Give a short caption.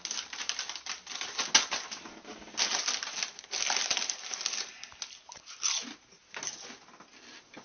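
Plastic chip bag crinkling and rustling in irregular bursts as it is handled and pulled open.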